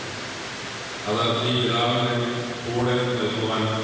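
A man's voice through a microphone and loudspeaker, in long, drawn-out, intoned phrases, resuming after a short pause about a second in.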